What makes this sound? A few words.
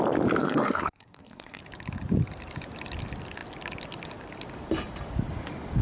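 water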